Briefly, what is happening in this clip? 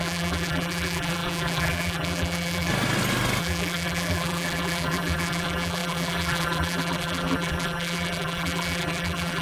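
Walk-behind Agria motor hoe's small petrol engine running steadily as its tines work through sodden, muddy soil.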